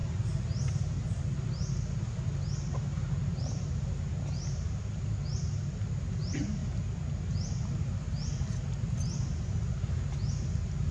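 A short, high, rising chirp repeating evenly, a little more than once a second, over a steady low rumble.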